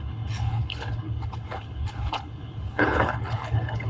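A wooden spoon stirring and scraping raw mutton pieces with chopped onion, tomato, spices and water in a clay pot, with soft scrapes and knocks, louder about two and a half seconds in.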